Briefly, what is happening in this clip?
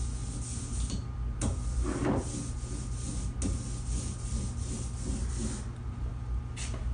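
Hands working a tabletop letterpress: rubbing and scraping with scattered light clicks and a couple of louder knocks, over a steady low hum.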